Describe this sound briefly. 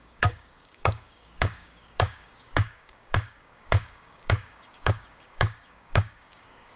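A wooden club pounding a wooden stake into the ground.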